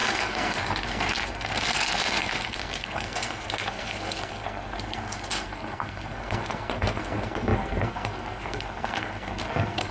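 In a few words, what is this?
boiling water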